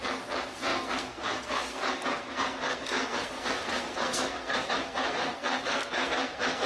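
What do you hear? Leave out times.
Two narrow-gauge steam locomotives, Las49-3343 and Ryś TKb27-2002, double-heading a freight train, working hard with a fast, even beat of exhaust chuffs over a steady hiss. The chuffing grows louder throughout as the train approaches.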